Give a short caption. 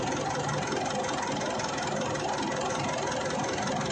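Warm diesel engine idling steadily with a light clatter, while water is poured from a jug into a bottle funnel in the radiator filler neck.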